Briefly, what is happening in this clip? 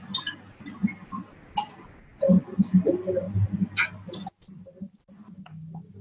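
Computer keyboard being typed on.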